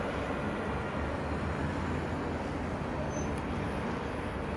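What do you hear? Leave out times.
Alstom Citadis tram running away from the listener and slowing into a stop, its running noise fading steadily over a low hum of city traffic.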